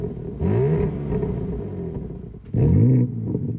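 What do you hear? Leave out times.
BMW M4 Competition's 3.0-litre inline-six engine and exhaust, free-revved while parked.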